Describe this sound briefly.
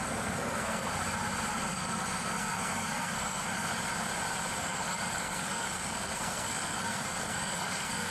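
Forage chopper (chaff cutter) running steadily while it chops green fodder: a continuous machine drone with a steady high whine over it.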